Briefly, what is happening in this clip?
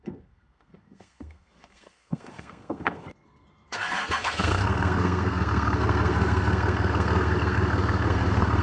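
Dodge Ram pickup's engine: a few clicks and knocks.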